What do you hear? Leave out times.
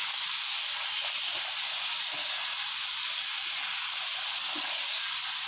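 Chicken pieces and ground spices sizzling in hot ghee in a karahi while being stirred, with a steady hiss from the splash of water hitting the hot pan.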